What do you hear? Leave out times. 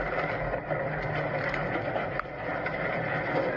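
Truck engine and road noise running steadily, with a scatter of short knocks and clanks as long metal pipes slide off a truck's load and hit the roadway.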